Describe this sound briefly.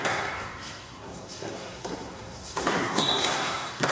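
Table tennis rallies: the celluloid ball clicking off rubber-faced paddles and bouncing on the tabletop in quick alternation. The rallies come in several bursts with short pauses between, in a reverberant hall.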